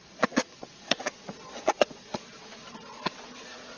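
Knife slicing raw salmon on a plastic cutting board, its blade tapping the board in short, sharp clicks, several in quick pairs. A faint steady hum sets in about halfway through.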